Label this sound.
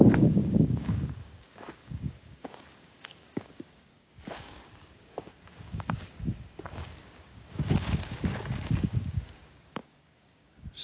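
footsteps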